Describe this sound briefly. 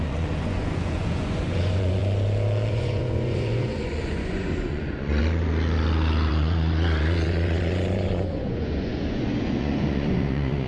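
A procession of farm tractors, among them a blue New Holland and a green John Deere, driving past one after another with their diesel engines droning.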